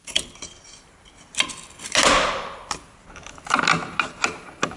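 Window hardware being fitted: a handle being handled and pressed into place on the window frame, giving scattered hard clicks and clacks. A short rustle comes about two seconds in, and a quick run of clicks near four seconds.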